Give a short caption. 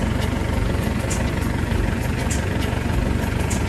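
Rice combine harvester's engine running steadily at idle.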